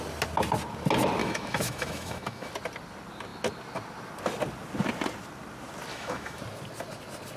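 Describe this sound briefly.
Hard plastic car interior trim and heater ducting being handled and fitted by hand.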